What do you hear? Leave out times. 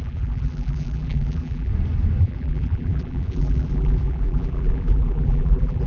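Road and tyre noise inside a Tesla Model 3's cabin, growing steadily louder as the car pulls away from a stop and gathers speed.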